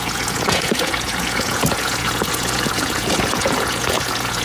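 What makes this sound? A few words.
cookware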